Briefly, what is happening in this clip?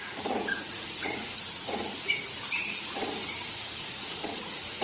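Onion-tomato masala with spices sizzling as it is roasted in oil in a nonstick frying pan.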